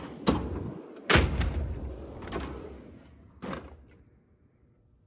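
Steel Snap-on toolbox drawers being slid shut and pulled open, with a series of metal clunks and a rolling rumble from the drawer slides. The loudest clunk comes about a second in, and a last one comes near four seconds.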